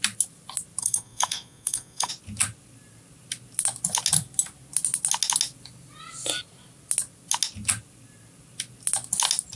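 Clusters of small, sharp clicks from a computer mouse and keyboard, with short pauses between the clusters.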